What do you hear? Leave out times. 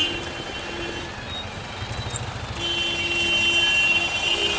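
Busy street traffic: engines running and passing.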